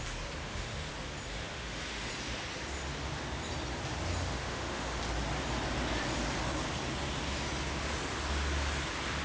Maribor, Slovenia - urban rain with birds
seeking shelter from the rain, i found myself in the covered entryway at the back of an apartment building, slightly away from the main road and it's wall of traffic noise. as the rain subsided a few birds began exclaiming their relief at it's end.
26 August 2012, 12:48